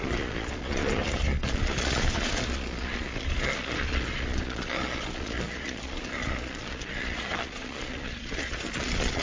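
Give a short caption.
Mountain bike rolling down a rough downhill trail: the rear freehub ratcheting while coasting, the chain and bike rattling with many sharp clicks over bumps, and tyres on dirt, under a constant low rumble of wind on the camera microphone.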